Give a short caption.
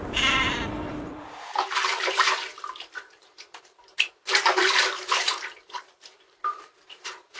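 Cow being milked by hand: jets of milk squirting into a metal pail in quick, irregular spurts.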